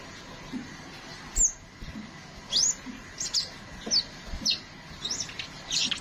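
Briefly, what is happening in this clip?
Caged sunbird (kolibri sepah raja) calling in short, high chirps that each drop in pitch.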